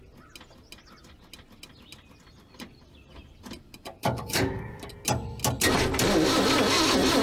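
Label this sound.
engine cranking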